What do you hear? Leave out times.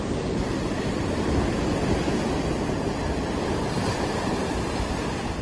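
Ocean surf breaking and washing up a sand beach: a steady rushing noise, heaviest in the low end.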